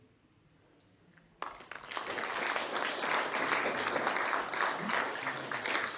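A small audience applauding, breaking out suddenly just under one and a half seconds in and holding at full strength, many hands clapping at once.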